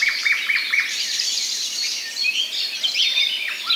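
Several songbirds singing and chirping at once in a morning chorus, their calls overlapping. A quick run of four short, repeated notes comes in the first second.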